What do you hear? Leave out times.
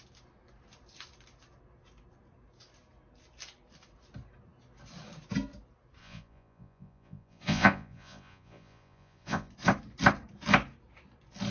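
Knife chopping a red onion on a wooden cutting board.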